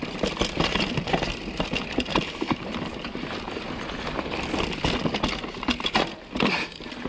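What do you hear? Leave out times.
Mountain bike rolling over a rough technical singletrack, picked up by an action camera mounted on the bike or rider: a continuous rumble of tyres over dirt, rock and roots, with frequent knocks and rattles from the bike as it hits bumps.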